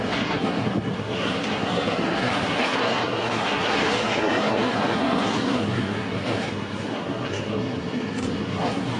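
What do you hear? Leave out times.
Steady mechanical hum with a noisy rumble, broken by scattered rattles and clicks.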